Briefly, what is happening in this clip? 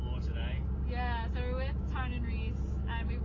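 Steady engine and road rumble inside a moving campervan's cabin, running under talking.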